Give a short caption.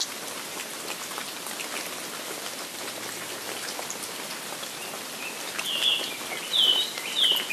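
Steady rain falling, with scattered drop ticks. A songbird sings two long phrases of quick, varied notes.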